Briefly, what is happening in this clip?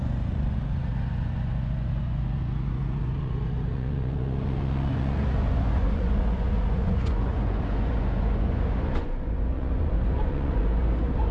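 John Deere X729's three-cylinder diesel engine idling steadily.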